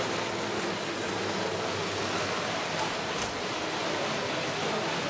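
Model train running on a layout: an electric locomotive pulling passenger coaches, its wheels rolling on the track in a steady, even rushing noise.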